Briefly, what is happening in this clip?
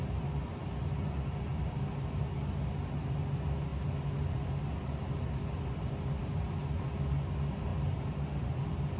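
Steady low hum with an even background noise, unchanging and with no distinct knocks or pours standing out.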